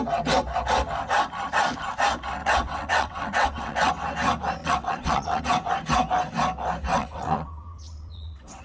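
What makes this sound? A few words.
rasp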